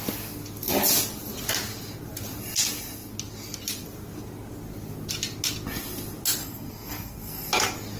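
Scattered sharp clicks and knocks, about eight over several seconds with the loudest about half a second in, over a low steady hum.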